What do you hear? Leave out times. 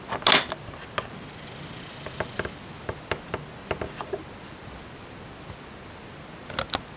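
N gauge model locomotive running slowly on its track, giving irregular light clicks and ticks as it rolls.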